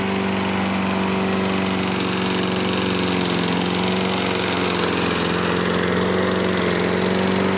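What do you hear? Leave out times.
Gas push lawn mower's small engine running steadily while cutting grass, its pitch dipping slightly now and then.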